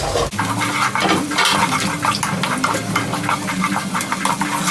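Wooden spatula stirring onions and garlic frying in oil in a pot, with repeated scrapes and taps against the pot over a steady sizzle. One louder knock comes about one and a half seconds in.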